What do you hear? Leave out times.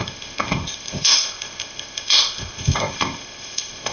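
Scattered clicks and taps of plastic kitchen tongs and a spatula knocking against slate boards and a griddle plate as pancake cups are picked up and set down.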